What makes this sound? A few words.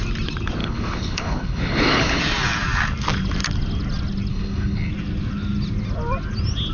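goose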